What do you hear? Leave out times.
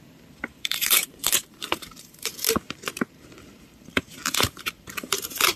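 Clear adhesive tape pulled off its roll in a series of short, sharp rips and pressed down over a printed paper squishy template, with paper handling in between.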